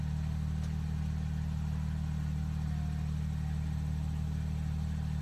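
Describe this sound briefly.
Utility vehicle's engine idling steadily, heard from the driver's seat.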